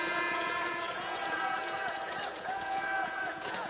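Badminton court shoes squeaking on the court mat as players shuffle and set their feet: several overlapping high squeaks, some drawn out and some bending up and down in pitch.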